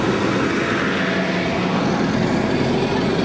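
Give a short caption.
City street traffic: vehicles passing on the road.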